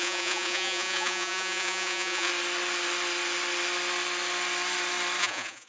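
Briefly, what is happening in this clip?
Countertop blender motor running at speed, mixing liquid pancake batter.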